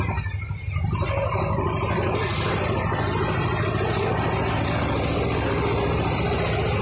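T-25 tractor's two-cylinder air-cooled diesel engine running steadily under the load of mowing. The sound dips briefly at the start and is back to full strength by about a second in.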